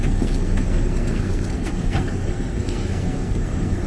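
Steady low room hum with a few faint, short clicks and rustles of small objects being handled at a desk.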